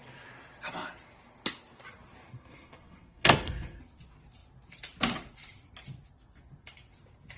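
Bosch BCC100 plastic thermostat being pressed onto its wall base plate: several sharp plastic clicks and knocks, the loudest about halfway through.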